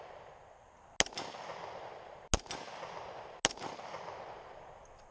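Three gunshots roughly a second and a quarter apart. Each sharp crack is followed by a quick second crack and a short echo that dies away.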